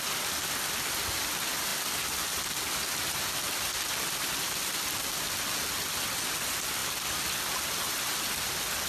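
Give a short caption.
Heavy typhoon rain pouring down steadily and splashing on the pavement.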